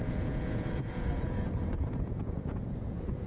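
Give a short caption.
Outboard motorboat engine running steadily at speed while towing a water skier, with wind buffeting the microphone and the rush of water from the wake.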